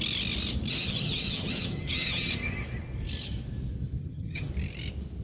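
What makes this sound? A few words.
bird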